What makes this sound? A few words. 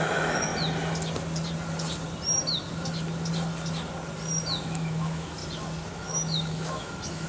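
bird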